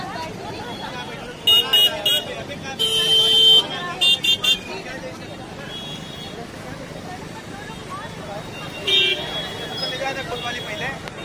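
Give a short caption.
Busy street noise with a crowd's voices and several short vehicle horn honks.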